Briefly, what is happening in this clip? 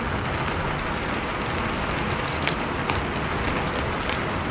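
A faint, steady hiss like rain, with a few soft ticks.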